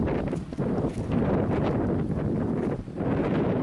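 Wind buffeting the camera microphone: a loud, uneven rush of noise with a couple of short lulls.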